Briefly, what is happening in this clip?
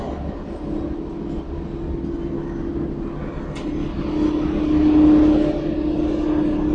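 Overhead ladle crane in a steel plant at work.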